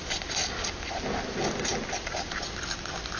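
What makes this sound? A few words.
rabbit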